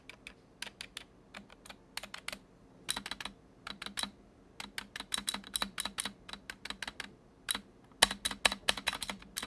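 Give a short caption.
Typing on a Kemove SnowFox 61 60% mechanical keyboard with clicky Gateron Blue switches.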